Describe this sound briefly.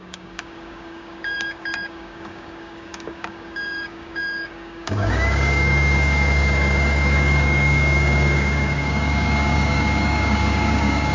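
Tefal ActiFry 2-in-1 air fryer: a few short beeps from its control buttons.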